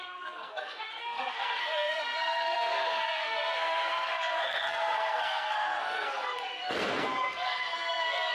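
A wrestling crowd of children and adults shouting and cheering, many voices at once, growing louder after a couple of seconds. One sharp, loud smack comes about seven seconds in.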